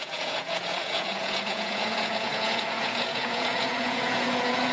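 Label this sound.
blender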